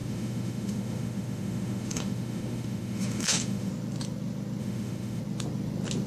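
A piece of duct tape torn by hand: one short, sharp rip about three and a half seconds in, with a few faint handling sounds before it.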